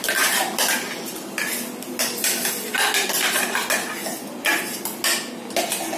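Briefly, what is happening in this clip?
A metal spoon scraping and knocking against a stainless-steel mixer-grinder jar, working thick ground gravy paste out into a kadai.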